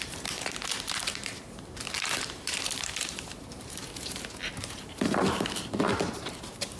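Foil trading card packs crinkling as gloved hands pick them up and handle them, in several short bursts of crackling rustle.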